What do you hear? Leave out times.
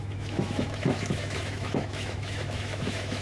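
Wire whisk beating a thick cookie batter of melted butter, sugar and egg in a mixing bowl, with several sharp knocks of the whisk against the bowl. A steady low hum runs underneath.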